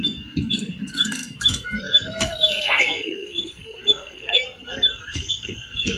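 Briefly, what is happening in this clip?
Passenger train coaches rolling slowly past with a low rumble and irregular wheel knocks, while birds chirp repeatedly overhead.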